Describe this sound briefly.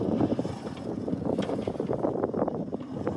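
Electric Crazy Cart drift kart being driven and drifted on concrete: wheels and casters rolling and scrubbing across the pavement, swelling and fading as the kart speeds up, slides and slows.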